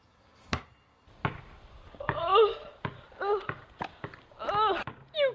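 A basketball bouncing on a concrete driveway, a sharp first bounce about half a second in and a few lighter ones after. From about one and a half seconds in, a boy gives high, wailing cries, one every second or so.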